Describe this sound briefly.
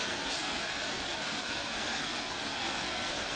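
Mountain river rapids rushing over boulders: a steady, full sound of white water.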